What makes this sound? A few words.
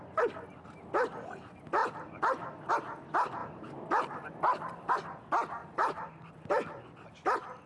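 dog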